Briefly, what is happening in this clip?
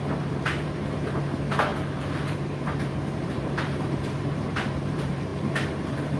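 Indesit IDC8T3 condenser tumble dryer running mid-cycle: a steady motor-and-fan hum with irregular light clicks and knocks scattered through it, one sharper knock near the three-quarter mark.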